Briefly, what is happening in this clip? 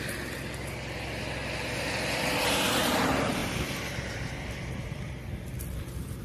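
A vehicle engine running steadily with a low hum.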